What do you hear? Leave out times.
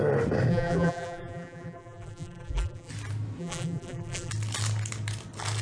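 Hands opening a Topps Chrome Black trading-card box: cardboard and plastic packaging crinkling and tearing, with scattered small clicks and rustles over a steady low hum.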